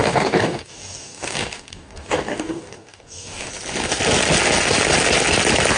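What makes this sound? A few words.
plastic bag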